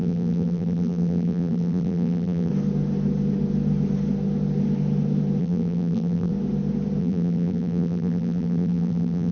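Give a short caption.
Steady low hum of a machine or appliance, with a few faint soft scratches of a pencil drawing on paper.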